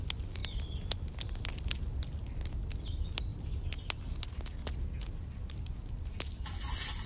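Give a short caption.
Sizzling and crackling from a small wood fire under a miniature pot of simmering soup, with sharp pops throughout.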